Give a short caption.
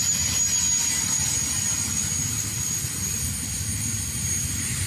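Double-stack container cars rolling past on steel wheels: a steady rumble and hiss of wheels on rail.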